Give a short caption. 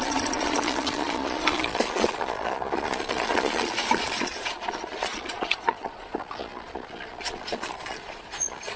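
E-bike drive motor whining under power.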